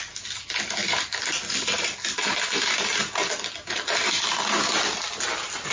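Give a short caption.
Unboxing packaging being handled: irregular rustling and crinkling with light clicks and knocks, as the contents of the box are taken out and sorted through.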